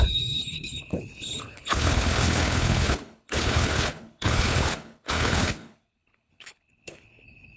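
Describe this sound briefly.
Power impact wrench hammering the clutch centre lock nut tight on a four-stroke motorcycle engine, in separate bursts.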